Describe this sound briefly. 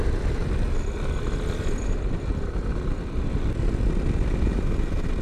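Wind rushing and buffeting on the microphone of a Yamaha Serow 250 motorcycle riding at speed, over the rumble of the bike's single-cylinder engine and road noise; steady and loud throughout.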